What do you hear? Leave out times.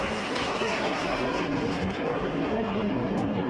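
Bayraktar Kızılelma unmanned fighter jet's turbofan engine, loud and steady as the jet flies past, its pitch sliding down throughout the pass.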